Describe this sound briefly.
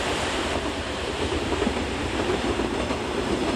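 JNR Class 485 electric train passing at speed.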